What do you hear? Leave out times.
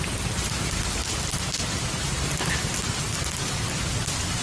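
Steady rain with a low rumble runs throughout.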